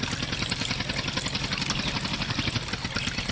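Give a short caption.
Small motor-driven miniature water pump running steadily, with the water jet from its hose splashing into a filled trough.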